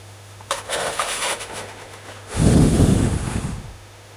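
Metal spatula scraping against an aluminum pan as a grilled sandwich is lifted off it: a few light clicks and scrapes, then a louder rubbing scrape lasting about a second, a little past halfway.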